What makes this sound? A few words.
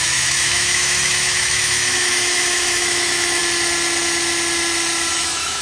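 drill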